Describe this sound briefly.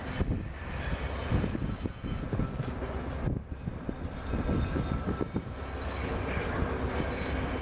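Wind buffeting the microphone in gusts over the distant running of a freight train's diesel locomotives.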